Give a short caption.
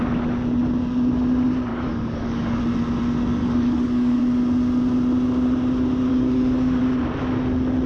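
A tuned 50cc Aprilia moped's two-stroke engine, fitted with an aftermarket exhaust, pulling hard at high revs while riding, under heavy wind noise on the microphone.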